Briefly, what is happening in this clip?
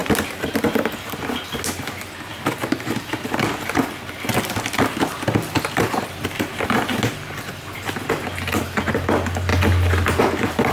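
A cat rummaging with its head in a cardboard box of cat goods: a busy run of irregular rustling, crinkling and small clicks.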